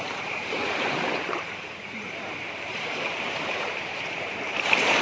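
Calm sea water lapping and washing gently at the shore, with a louder rush of water about four and a half seconds in.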